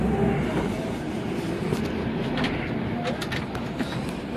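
Safari bus running, heard from inside the cabin: a steady low rumble with rattles and several sharp clicks in the second half.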